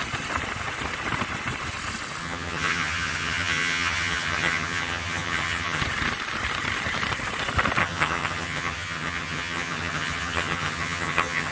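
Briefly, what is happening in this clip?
Wind noise on the microphone of a moving motorcycle, with the motorcycle's engine running underneath.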